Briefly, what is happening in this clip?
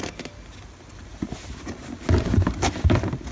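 Hands handling a pair of sneakers on a cardboard shoebox: faint rubbing and rustling.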